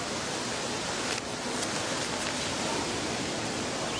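Steady outdoor hiss of location ambience, with a single faint click about one and a half seconds in and a faint short chirp near the end.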